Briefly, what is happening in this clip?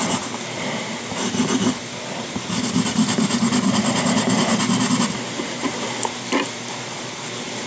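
Pencil drawing on paper: about six bursts of quick, rapidly repeating pencil strokes separated by short pauses.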